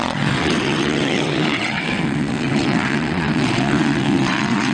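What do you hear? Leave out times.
Several motocross bikes racing, their engines revving up and dropping back through the gears as they take corners and jumps, with pitch rising and falling throughout.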